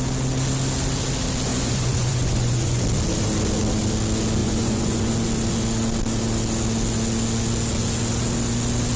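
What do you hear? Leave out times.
MV Agusta Brutale 800RR's three-cylinder engine running at a steady pace under a dense rush of noise.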